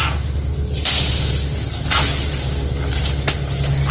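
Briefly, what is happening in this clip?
Dense dry brush being cleared by hand.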